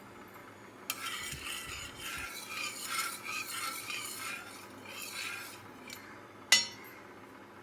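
Metal spatula scraping and spreading hot oil across a dosa griddle for a few seconds, then one sharp metallic clink, the loudest sound.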